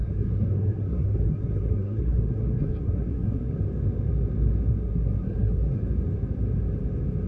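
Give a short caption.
Steady low rumble inside the cabin of an Airbus A320-214 in flight on descent: its CFM56-5B engines and the airflow over the fuselage, heard from a window seat over the wing. A faint steady whine sits above the rumble.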